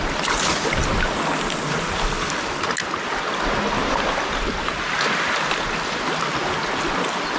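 Gentle water lapping and trickling around a sit-on-top fishing kayak on calm sea. One sharp click sounds about three seconds in.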